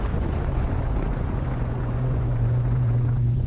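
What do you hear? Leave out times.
Sport motorcycle engine running at steady cruising revs under heavy wind rush on the microphone.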